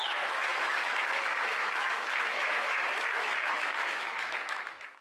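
Audience applauding: many people clapping at once, the clapping cutting off suddenly near the end.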